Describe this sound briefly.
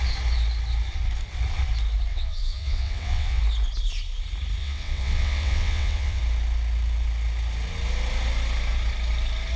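Go-kart heard from onboard, running laps: its motor's pitch rises as it accelerates and drops back off several times, over a heavy low rumble of chassis vibration.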